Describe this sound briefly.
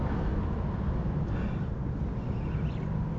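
Steady low outdoor rumble, without words, of the kind left by traffic or by wind and water noise on the microphone.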